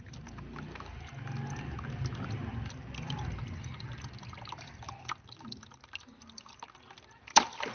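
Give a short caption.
Water squirting in thin jets from pinholes in a green water balloon and splashing into a tub of water.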